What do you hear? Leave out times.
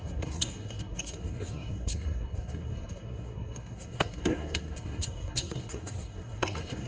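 Tennis ball struck by rackets in a doubles rally.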